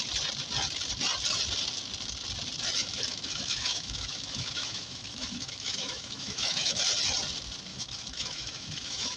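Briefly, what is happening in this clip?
Rain pattering on a car's windshield and roof during a thunderstorm, heard from inside the moving car's cabin. It swells louder several times.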